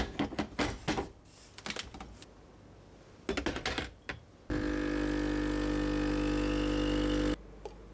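Rapid knocks of ground coffee being tapped from a grinder cup into an espresso portafilter, a few clicks as the portafilter is handled and locked in, then a De'Longhi EC685 espresso machine's pump buzzing steadily for about three seconds before cutting off suddenly.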